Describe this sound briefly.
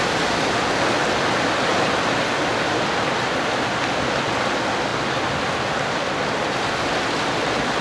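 Pacific surf washing through a narrow rocky cove: a steady rush of water.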